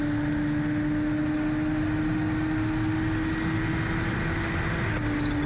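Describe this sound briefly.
Turbocharged Honda CBR1000RR four-cylinder engine of a land speed motorcycle under full acceleration, heard from on board. It climbs in pitch through each gear, with about four upshifts.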